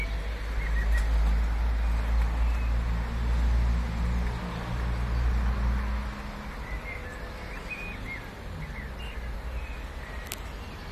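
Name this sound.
thunder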